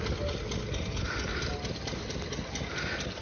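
Footsteps of a person walking along a dirt field path, with low rumble on the microphone.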